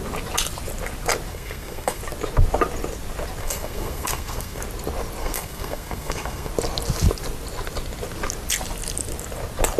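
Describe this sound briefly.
A person chewing and biting mouthfuls of curry and rice eaten by hand: a steady run of short, crisp mouth clicks and crunches.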